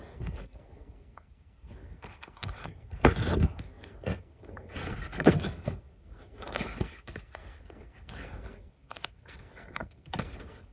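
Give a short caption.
Hands handling a paperback book: pages flipped and riffled and the cover rubbed and turned, a string of irregular faint paper rustles.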